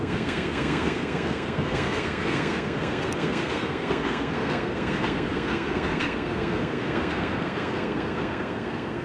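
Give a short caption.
R160A-1 subway train accelerating out of an elevated station.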